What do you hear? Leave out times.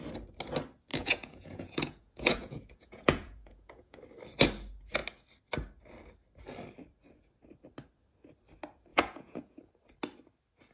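Clear plastic magnetic one-touch card holders being opened and closed by hand.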